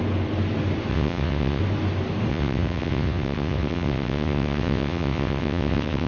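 Combine harvester running under heavy load while cutting corn, heard from inside the cab: a steady low engine and threshing drone. It is unloading corn on the go through its auger.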